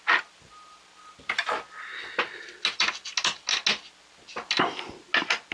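Small plastic gears being pressed and fitted onto the shafts of a toy pinball machine's plastic gearbox: a run of sharp plastic clicks and taps with a brief scrape, the clicks coming thickest in the second half.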